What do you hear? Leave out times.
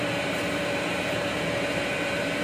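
Steady machine hum with a constant whine, unchanging throughout.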